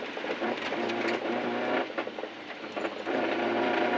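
Nissan 240SX rally car's engine heard from inside the cabin, running hard on a gravel stage, over the rumble and rattle of the gravel under the car. The engine note eases off for about a second midway through, then pulls again.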